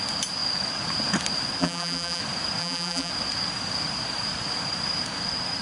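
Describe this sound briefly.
Crickets trilling in one steady high note, with a wood fire crackling in a small grill stand and giving a few sharp pops.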